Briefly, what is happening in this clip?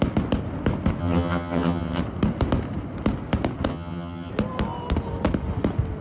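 Aerial fireworks display.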